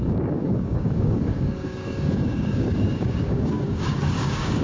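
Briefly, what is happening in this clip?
Volvo crawler excavator's diesel engine working hard as the bucket digs into a pile of railway ballast.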